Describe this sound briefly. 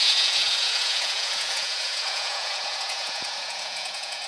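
Bassett-Lowke clockwork 0 gauge Flying Scotsman running with a goods train: the wound-spring motor whirring and the wheels and wagons rattling over the rails in a steady run.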